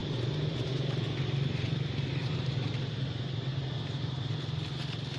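A motor running steadily: a continuous low hum with a steady high whine above it.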